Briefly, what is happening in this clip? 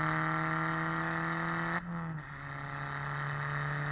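Exhaust of a Mk5 Golf GTI's turbocharged four-cylinder, running without a resonator or catalytic converter and with a 3-inch downpipe and the standard rear silencer, heard from the tailpipes while driving. The car pulls hard through the gears.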